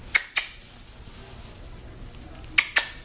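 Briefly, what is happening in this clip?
Japanese Chin puppy moving about and playing on a hard tiled floor.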